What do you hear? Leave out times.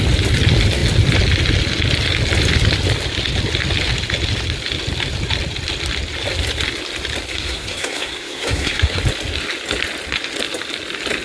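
Riding a bicycle on a gravel trail: wind buffeting the microphone over the crunch of tyres on gravel, with small clicks and rattles.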